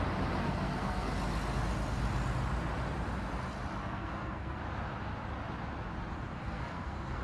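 Steady car engine hum and traffic noise picked up by a dashcam inside the car, without any distinct bang or crackle; it eases slightly about three and a half seconds in.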